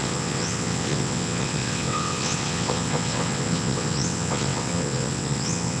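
Insect ambience: a steady high drone with short rising chirps every second or so, over a low steady rumble.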